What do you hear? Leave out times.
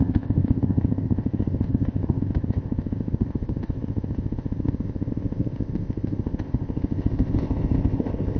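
Dirt bike engines running steadily at low revs, a close engine note with a fast even pulse and a few small clicks and clatters over it.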